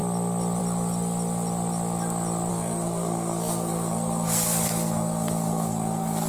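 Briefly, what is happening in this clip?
Federal Signal STH-10 dual-tone siren sounding a steady chord of several tones during a weekly test, with no rise or fall in pitch.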